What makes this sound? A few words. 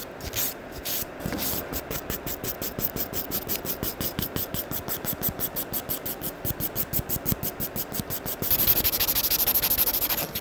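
nail file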